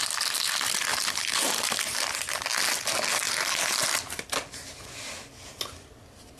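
Foil wrapper of a Topps baseball card pack being torn open and crumpled by hand, a loud, dense crinkling that stops about four seconds in. Softer rustles and clicks of the cards being handled follow, with one sharp click near the end.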